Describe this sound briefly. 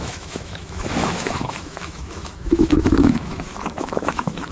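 A horse chewing tree bark: irregular crunching and snapping bites.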